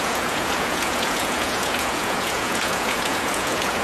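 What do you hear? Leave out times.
Steady rain falling on garden foliage.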